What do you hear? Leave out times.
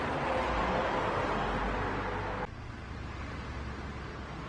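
Road traffic: a steady low rumble.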